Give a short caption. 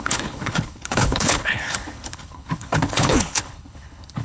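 Handling noises inside a car cabin as a man works at the steering column and dashboard: a string of irregular thunks, clicks and rustles, with a few louder knocks.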